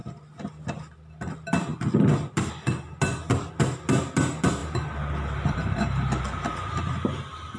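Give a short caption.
Wire whisk beating egg-yolk batter in a ceramic bowl.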